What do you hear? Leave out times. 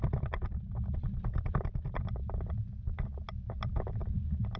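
Vehicle driving on a rough dirt track, heard from inside the cabin: a loud, steady low rumble with frequent short knocks and rattles.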